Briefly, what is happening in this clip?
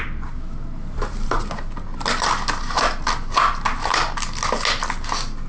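Cardboard trading-card boxes being handled and torn open, with rustling of packaging and clicks of cards and cases. The sounds come in clusters.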